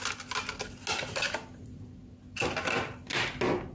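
Thin clear plastic packaging clicking and crackling as a head torch and its cable are pulled out of it by hand: a quick run of clicks over the first second and a half, then two short bursts of crackle later on.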